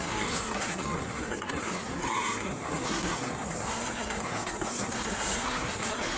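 Strong wind buffeting the microphone, over choppy floodwater washing against the bank.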